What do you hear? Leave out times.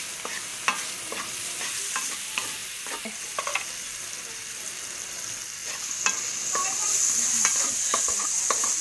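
Sliced sausage frying in butter and garlic in a large aluminium wok, sizzling steadily while a wooden spatula stirs and scrapes the pan with scattered knocks and clicks.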